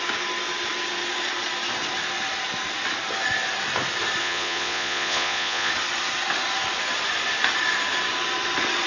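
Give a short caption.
iRobot Roomba 690 robot vacuum running as it cleans: a steady whir from its vacuum motor and brushes, with a faint constant hum and occasional small clicks.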